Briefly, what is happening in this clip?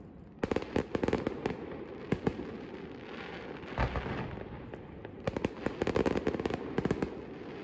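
Fireworks display in full swing.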